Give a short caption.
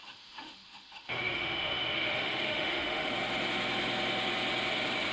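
A hand chisel paring wood in a slot, with scattered small scrapes and clicks.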